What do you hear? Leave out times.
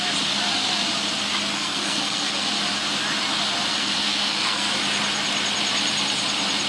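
Open-air ground ambience: a steady hiss with a constant low hum.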